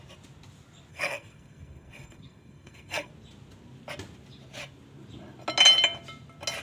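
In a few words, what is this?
adjuster nut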